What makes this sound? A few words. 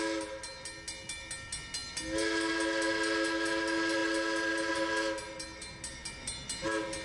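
train horn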